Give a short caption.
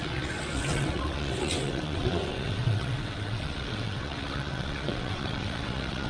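Beef tikka boti sizzling in oil in a karahi as a ladle stirs it, with a few sharp knocks of the ladle on the pan.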